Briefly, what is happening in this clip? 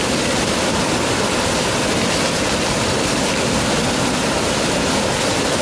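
Fast mountain river rushing over a rocky bed: a steady, full rush of water.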